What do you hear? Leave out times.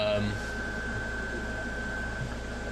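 Shortwave receiver audio from an SDRplay RSP1A tuned around 7.1 MHz in the 40-metre band: steady band static with a low hum under it, and a thin steady whistle.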